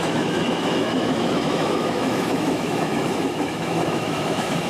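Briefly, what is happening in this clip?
JR Kyushu 813 series electric multiple unit running past.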